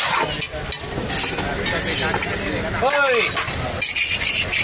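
Metal spatula scraping and clinking on a dosa griddle in quick, irregular strokes.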